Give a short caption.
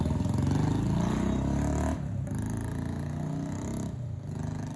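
Overhead electric power line arcing and burning.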